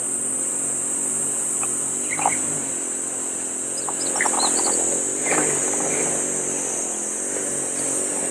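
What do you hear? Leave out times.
Steady high-pitched chorus of summer insects.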